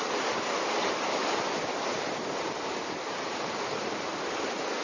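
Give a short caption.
Small surf waves breaking and washing up a sandy beach.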